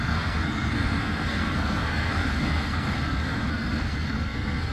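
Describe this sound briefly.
Enduro dirt bike's engine running steadily at speed on a gravel road, heard from a camera mounted on the bike, with wind noise on the microphone.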